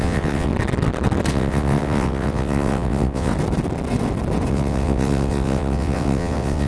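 Boat under way at sea: a steady, loud rush of engine noise with wind buffeting the microphone.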